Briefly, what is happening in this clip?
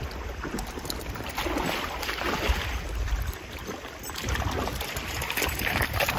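Wind rumbling on the microphone over water lapping against the stones of a lakeshore.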